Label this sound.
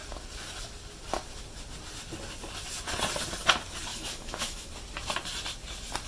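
paper pages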